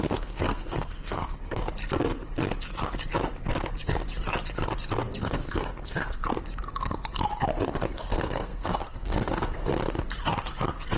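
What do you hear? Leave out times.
Clear ice cubes being bitten and crunched between the teeth right at the microphone: a rapid, unbroken run of cracks and crunches as the ice is chewed.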